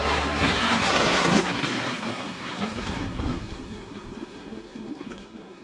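Wooden sled sliding down the iced bobsleigh track, its runners scraping and rumbling on the ice. It grows loudest about one and a half seconds in as it comes through, then fades away.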